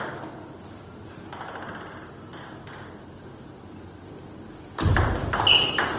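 Table tennis ball clicking off paddles and the table: a couple of light taps at the start, then a rally beginning about four and a half seconds in, with a low thump followed by sharp hits every third of a second or so, some ringing with a high ping off the table top.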